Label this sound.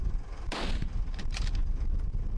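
gunshot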